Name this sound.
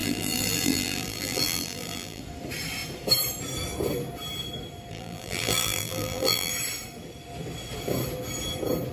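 freight train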